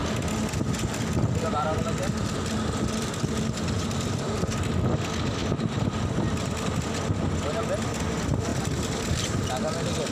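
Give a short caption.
Riding inside a moving city bus.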